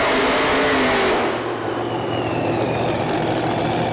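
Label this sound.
race car engine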